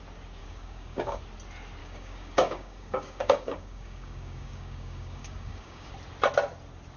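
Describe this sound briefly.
Hard objects being handled.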